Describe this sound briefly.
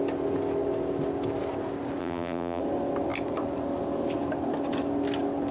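Scattered light metallic clicks and taps as tools work at the cylinder head of a Honda J35 V6 to free it from the block.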